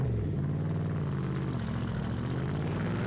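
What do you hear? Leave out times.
Open-top sports car's engine repeatedly pulling hard and easing off through an autocross course, its pitch rising and falling with each acceleration and lift, over a steady rushing noise.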